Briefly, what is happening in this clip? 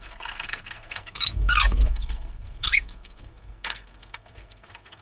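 Metal wing tubes squeaking and scraping as they are slid and twisted in the tube sleeves of a composite RC jet fuselage, in a series of short squeaks with dull knocks from handling.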